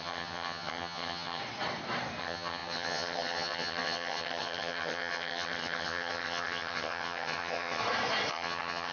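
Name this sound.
model train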